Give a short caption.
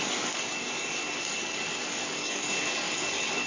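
Automatic submerged-arc welding machine running along a steel semi-trailer main beam: a steady blower-like rush with a constant high whine.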